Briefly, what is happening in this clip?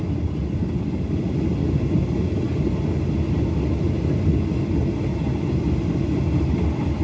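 Passenger train running on the track, heard from aboard: a steady rumble of wheels on the rails that does not let up.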